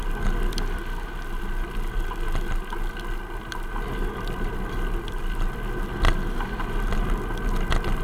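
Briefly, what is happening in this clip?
Steady low rumble and rattle picked up by an action camera sealed in a waterproof case on a moving bicycle's mount, from road vibration and wind, with a few sharp knocks along the way.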